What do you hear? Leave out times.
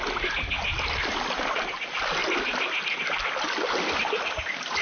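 Muddy floodwater sloshing and splashing around the legs and bicycle wheels of a person wading knee-deep while pushing a loaded bike, swelling and fading with each stride.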